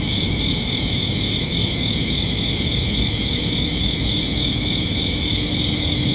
Soundscapes > Urban
NIGHT IN OLD SUBURBIA MS
What it sounds like from my front walk at 3am. Recorded with a Zoom H2N. There is an XY complement
horn, night, train, suburbia, crickets, Train-horn